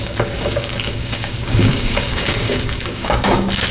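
Scissors cutting open a padded bubble mailer, with quiet rustling and crinkling of the envelope and a few sharper snips and clicks in the second half.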